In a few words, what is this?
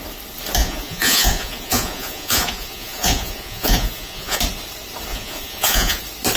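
utensil knocks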